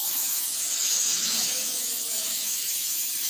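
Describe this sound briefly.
Compressed-air gravity-feed paint spray gun hissing steadily as it sprays paint onto a wall.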